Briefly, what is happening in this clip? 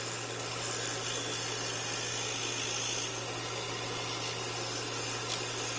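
Scroll saw running steadily with a constant low hum, its fine blade cutting a small wooden block in a rasping saw noise that comes and goes in spells as the piece is fed and turned.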